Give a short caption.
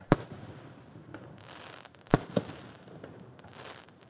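Aerial firework shells bursting in a display.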